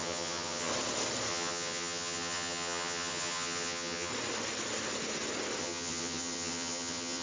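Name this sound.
wood chipper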